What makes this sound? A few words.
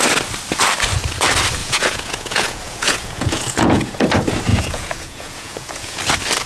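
footsteps, van door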